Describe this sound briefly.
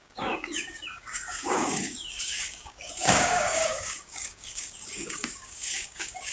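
Milk squirting by hand from a water buffalo's teats into a pail.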